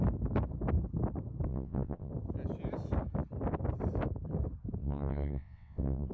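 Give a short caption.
Wind buffeting the microphone: a loud, gusty low rumble that runs on without a break, with rustling and knocks of close handling mixed in.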